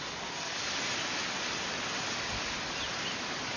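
Steady outdoor field ambience: an even hiss that grows a little louder about half a second in, with two faint short chirps past the middle.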